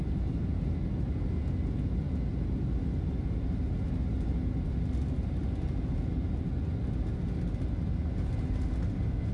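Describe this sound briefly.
Jet airliner's turbofan engines at takeoff thrust, heard from inside the cabin during liftoff and initial climb: a steady, loud low drone.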